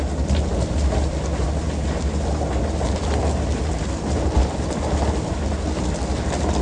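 Steady low rumble of a fishing boat's engine under way, mixed with water rushing and splashing along the hull.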